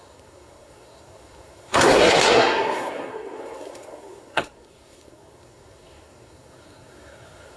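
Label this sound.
rifle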